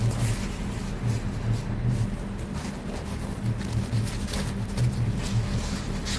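Scissors snipping through a folded paper towel, a few short, soft snips with paper rustle spread through, over a steady low hum.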